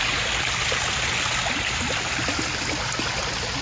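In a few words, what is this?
waterfall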